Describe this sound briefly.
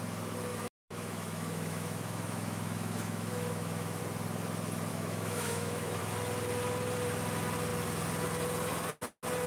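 Cub Cadet ZT1 zero-turn mower engine running steadily as the mower is driven up onto a trailer.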